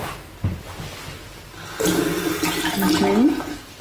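Bathroom washbasin mixer tap turned on, running water for about a second and a half, with a pitched whine in it that rises just before it stops.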